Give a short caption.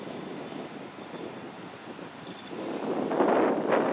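Union Pacific diesel switch locomotives, a remote-controlled pair, running as they move through the yard.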